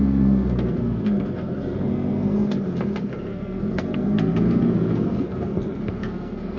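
Motorhome engine running under a hill climb, its pitch rising and falling twice, with scattered light clicks over it.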